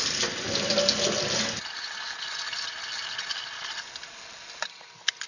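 Tap water running into a sink, rinsing a freshly developed photoresist circuit board to stop the development. The flow drops off sharply about two seconds in, and a few light clicks follow near the end.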